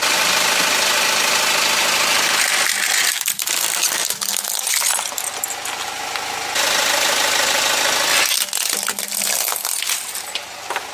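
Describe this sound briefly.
Car engine idling steadily while a tyre rolls over and crushes small plastic objects on concrete.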